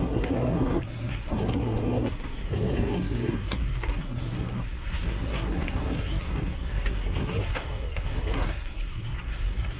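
Wind buffeting the microphone of a mountain bike riding fast along a dirt forest trail. A steady rumble swells and dips, and the bike rattles and ticks over the bumps.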